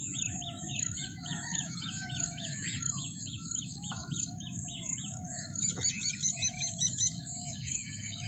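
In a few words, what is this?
rooster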